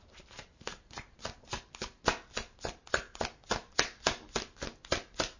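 A tarot deck being shuffled by hand, the cards slapping together in a quick, even rhythm of about three or four strokes a second. The strokes start faint and grow louder after about a second.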